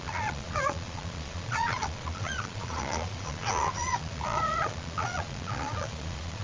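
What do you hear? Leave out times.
Yorkshire Terrier puppies whimpering, with many short, high-pitched calls throughout.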